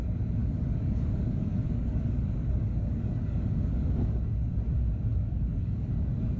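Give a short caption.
Regional train running steadily, heard from the driver's cab: a continuous low rumble of wheels on rail and running gear.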